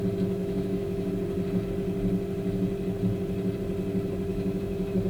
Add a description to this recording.
The sound of kybernetic op art objects of the private collection of Lutz Dresen. Here no.02 an rotating object by zero artist Uecker, soundmap nrw - topographic field recordings, social ambiences and art places